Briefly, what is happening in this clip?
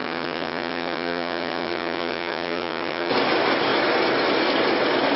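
Automatic wall plastering machine running: a steady, dense mechanical rattle as its plate spreads mortar onto the wall.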